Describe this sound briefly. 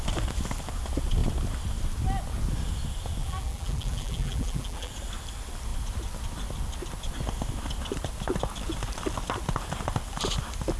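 A 13hh pony's hooves drumming on soft turf at a canter as it weaves through bending poles.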